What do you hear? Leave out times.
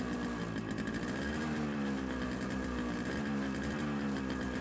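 Yamaha RX100's two-stroke single-cylinder engine running and being revved over and over, its pitch rising and falling with each blip of the throttle.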